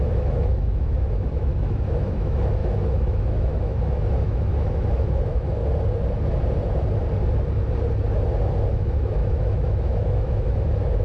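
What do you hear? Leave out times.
Steady in-cabin road noise of a car cruising at freeway speed.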